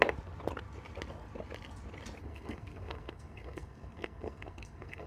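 Close-miked chewing of saucy curry chicken: soft wet mouth sounds and many small clicks, with one sharp click about a quarter second in.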